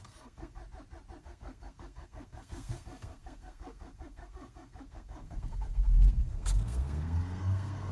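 Starter motor cranking a Renault 1.5 dCi four-cylinder turbodiesel in a Nissan Qashqai for about five seconds, then the engine catches with a loud rumble and revs up. It now fires and revs after its badly blocked diesel particulate filter was soaked with cleaning fluid.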